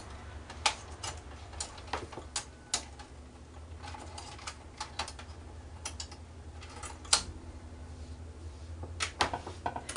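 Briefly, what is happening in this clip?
Irregular small clicks and ticks of a screwdriver backing out the screws that hold a projector's main circuit board.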